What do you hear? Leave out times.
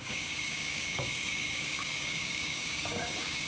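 Large vertical band saw ripping a log lengthwise: a steady hissing cut of the blade through the wood over the machine's steady hum and high whine, with a few sharp knocks.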